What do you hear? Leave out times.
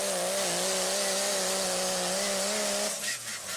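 Turbocharged diesel pickup engine at full throttle pulling a sled: a loud, high-revving drone whose pitch wavers rapidly and sags slightly as the sled loads it down.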